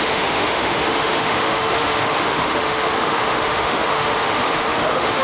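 Steady rush of water and wind from a boat under way, with a faint, steady low engine hum beneath it.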